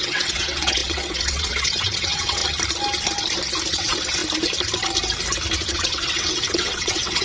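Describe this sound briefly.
Steady splashing and churning of pond water as a crowd of koi thrash at the surface, feeding on floating pellets.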